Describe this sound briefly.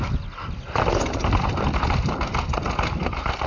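Commencal Furious downhill mountain bike ridden fast over gravel and dirt: tyre noise on loose ground, with many short knocks and rattles from the bike over bumps and a low rumble of wind on the microphone.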